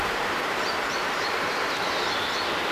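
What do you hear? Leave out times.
Steady rush of flowing river water.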